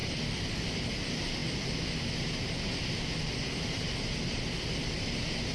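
Cicadas singing in a continuous, unchanging chorus over a steady low rumble.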